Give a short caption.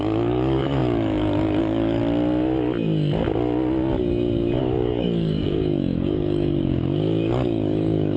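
Mini motocross bike's engine heard on board while riding a dirt track.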